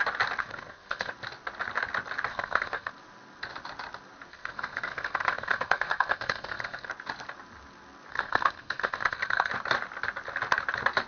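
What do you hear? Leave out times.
Typing on a computer keyboard.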